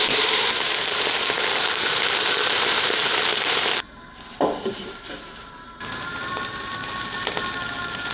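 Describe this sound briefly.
Kimchi fried rice sizzling in a motorised, tilted cast-iron roll pan as its paddle stirs the food.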